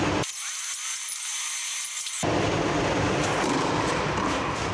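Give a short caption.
Tennis balls struck by rackets during a rally on an indoor clay court, as sharp hits over a loud, steady rushing noise.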